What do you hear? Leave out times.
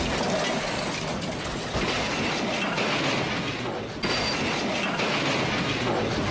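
Train running on rails with a steady rumble.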